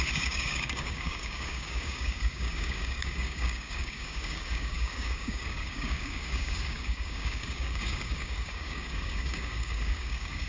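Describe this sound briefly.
Dog sledge runners sliding and scraping over snow: a steady rushing noise with uneven low rumble from the sledge's movement and wind on the microphone.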